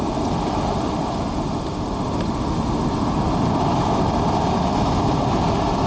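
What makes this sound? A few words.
engine noise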